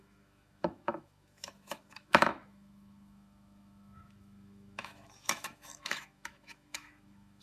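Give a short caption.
Irregular sharp clicks and knocks of small hard blind-box toy pieces and their little box being handled and set down on a wooden surface.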